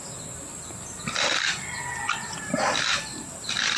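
Native pig giving three short, harsh grunts about a second apart.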